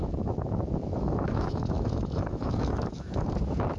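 Wind buffeting a phone's microphone: loud, gusty rumbling. A brief high squeak right at the start.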